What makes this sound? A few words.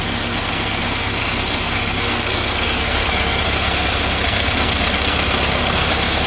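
car engine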